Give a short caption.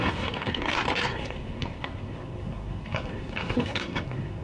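Haribo gummy bears poured from their bag into a clear container, a fast rattle of many small clicks as they land.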